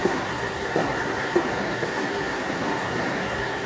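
Steady room hum of a school hall between lines of a play, with a couple of faint knocks, the first about a quarter second in and the second about one and a half seconds in.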